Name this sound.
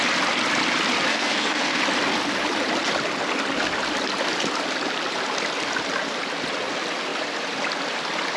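stream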